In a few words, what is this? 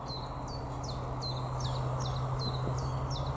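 bird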